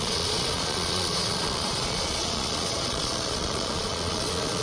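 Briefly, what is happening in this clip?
Caribbean Airlines Boeing 737's jet engines whining steadily at low power as the airliner taxis.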